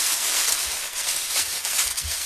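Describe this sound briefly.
Heavy-duty aluminum foil crinkling and crumpling as it is folded and pressed around a rack of smoked meat, with a few sharp knocks.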